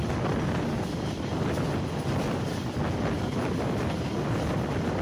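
Loud, steady wind buffeting a microphone held outside a moving passenger train, over the rumble of the coaches running along the track.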